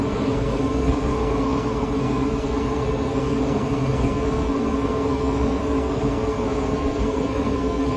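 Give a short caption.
New Holland tractor's engine running steadily under way, heard from inside the cab, with a steady hum over a low rumble that does not change.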